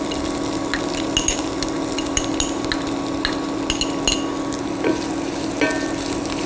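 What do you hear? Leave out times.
Chopped onions, green chillies and cumin seeds sizzling in hot oil in a cast-iron skillet, with a wooden spatula clicking, knocking and scraping against the pan as they are stirred.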